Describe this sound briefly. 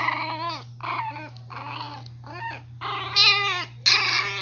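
Puppies, among them a miniature pinscher, play-fighting in a tug-of-war over a cloth toy, growling and letting out short high yips and whines in quick succession.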